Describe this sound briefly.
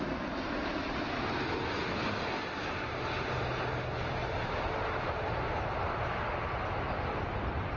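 Jet noise from an Alitalia Boeing 777's twin GE90 turbofans at approach power as the airliner flies low overhead on final approach.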